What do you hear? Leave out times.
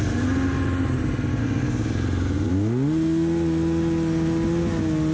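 Old snowmobile engine running under way, heard from on the sled, its pitch rising and falling with the throttle.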